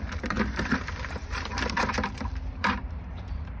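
Aged manure with straw tipped from a plastic bucket into a plastic plant pot: irregular rustling and scattered knocks, with a sharper knock near three seconds.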